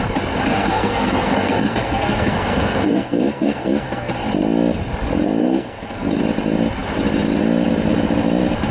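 Dirt bike engine running under way, the throttle opening and closing. Its pitch climbs in a few quick revs about three to six seconds in.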